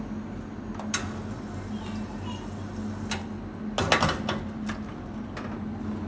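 Metal clinks and clatter of an espresso machine's stainless steel portafilter being handled and locked into the group head, with a short burst of rattling about three and a half seconds in. A steady low hum runs underneath.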